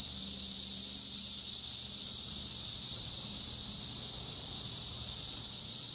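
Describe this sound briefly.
Loud chorus of Brood X periodical cicadas: a steady, high-pitched drone without a break.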